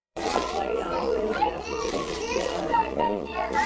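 Several high-pitched children's voices chattering and exclaiming over one another, with no clear words. The sound starts abruptly about a third of a second in, over a steady low hum.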